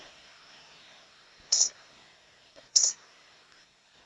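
Two short, sharp clicks a little over a second apart, as of a computer mouse being clicked, against near silence.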